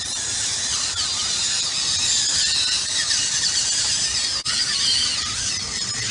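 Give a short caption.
Small electric drive motors of a radio-controlled skid steer model whining as it drives over dirt, the pitch wavering up and down with the load.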